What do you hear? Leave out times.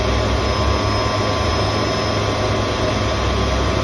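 Hot-air rework station blowing steadily on a phone's power-management chip to melt its solder and lift it off, a even rush of air over a low hum.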